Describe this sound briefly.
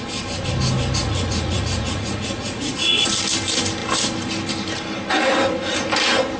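Craft knife cutting into a block of polystyrene foam (thermocol), a fast run of short scraping strokes.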